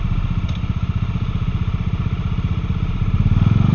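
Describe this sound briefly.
Buell motorcycle engine idling steadily while stopped.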